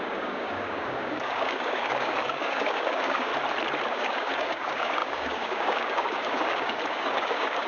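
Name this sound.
river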